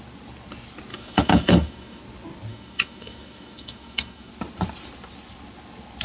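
Smartphone being handled: a quick run of three knocks about a second in, then a few scattered faint clicks.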